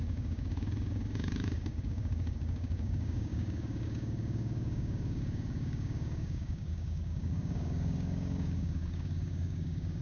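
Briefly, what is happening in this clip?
ATV engines running on a dirt offroad trail: a steady low engine drone.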